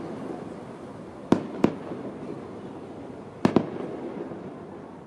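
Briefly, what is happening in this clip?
Aerial firework shells bursting.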